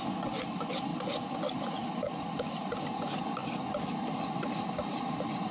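Wire whisk clinking and scraping against a metal saucepan as thick cornbread batter is scraped out of it: irregular light metallic taps, two or three a second, over a steady rushing background.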